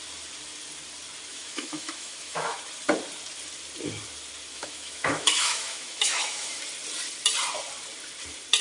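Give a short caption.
Chili prawns sizzling in a wok while a slotted metal spatula stirs them.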